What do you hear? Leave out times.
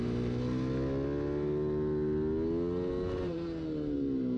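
Mini GP race bike's small engine at racing speed, heard from on the bike: the revs climb and fall again and again, dipping at gear changes and when braking for corners. A rush of wind runs underneath.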